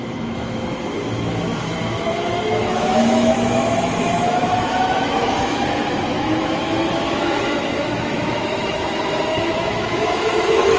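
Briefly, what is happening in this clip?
JR 205 series electric commuter train pulling away from a station platform and accelerating past.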